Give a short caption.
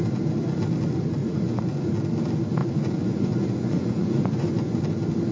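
Steady cabin noise of a jet airliner in flight: an even low rumble of the jet engines and airflow, with a faint steady hum and no change in pitch or level.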